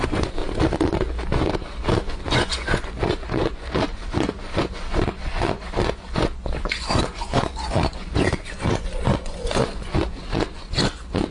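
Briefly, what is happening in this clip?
Clear ice frozen in a plastic water bottle being bitten and crunched, mixed with the crackle of the thin bottle plastic being peeled off the ice.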